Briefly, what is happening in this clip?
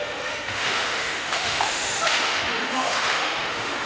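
Indoor ice hockey game: players and spectators shouting, with frequent clacks of sticks on the puck and thuds against the boards, echoing in the rink.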